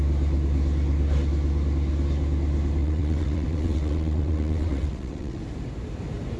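Scania R500's V8 diesel engine running with a steady deep drone. About five seconds in, the deepest part of the sound drops away for about two seconds, then comes back.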